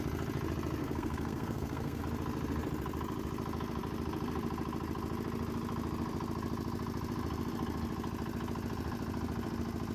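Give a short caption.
Engine-driven concrete mixer running steadily.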